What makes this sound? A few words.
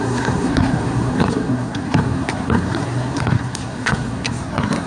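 basketball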